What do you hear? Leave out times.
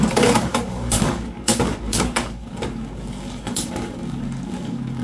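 Two Beyblade X tops launched into a plastic Beystadium: a sharp burst at the launch.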